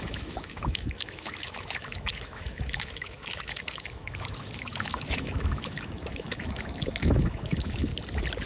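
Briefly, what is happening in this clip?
Many catfish thrashing together in shallow muddy water: a continuous patter of irregular wet splashes and slaps.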